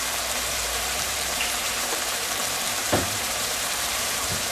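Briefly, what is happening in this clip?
Sliced mushrooms and onions sizzling steadily as they fry in a wok.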